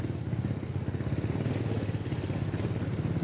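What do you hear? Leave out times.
Motorcycle engine running steadily at low speed in slow street traffic, heard on board the rider's own bike as an even low hum.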